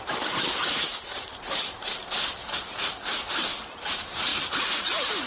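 Traxxas Maxx RC monster truck crawling over rocky, leafy ground: a rough, irregular crunching from its tyres, with the electric motor's whine briefly rising and falling as the throttle is worked.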